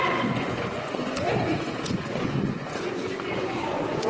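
Indistinct chatter of a tour group, with a few scattered sharp clicks.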